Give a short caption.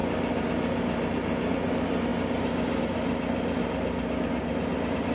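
EMD F40PH diesel-electric locomotive's V16 two-stroke engine running with a steady, deep drone as the Caltrain commuter train pulls out.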